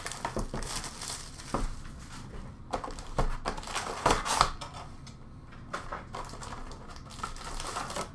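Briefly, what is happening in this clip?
Foil trading-card pack wrappers crinkling and tearing open, with the cardboard card box being handled, in short irregular rustles.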